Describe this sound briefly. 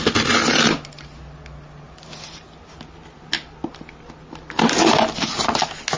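A utility knife slicing through a taped cardboard box and the flaps being torn open.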